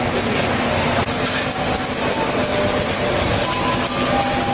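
Workshop machinery running steadily: a loud mechanical din with a low hum and metallic rattling, growing brighter about a second in, with a few short whistle-like tones near the end.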